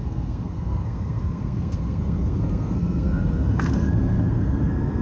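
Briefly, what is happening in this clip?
Airbus A320's IAE V2500 turbofan engines spooling up to takeoff power, heard from the cabin. A whine rises steadily in pitch.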